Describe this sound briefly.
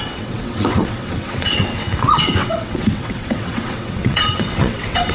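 Five-week-old Portuguese Water Dog puppies play-fighting, giving short high-pitched squeals and yips several times.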